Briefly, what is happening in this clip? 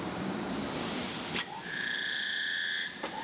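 Alfa Laval BRPX309 disc-stack centrifuge on test run: a broad rushing noise.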